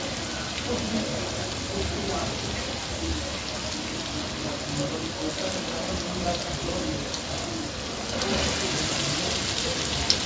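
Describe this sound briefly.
Urad dal vadas deep-frying in hot oil in a kadhai.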